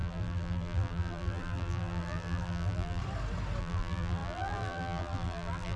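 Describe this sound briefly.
Medium-duty parade-float truck engine running at low speed as it rolls close by, a steady low rumble, with crowd voices and chatter over it.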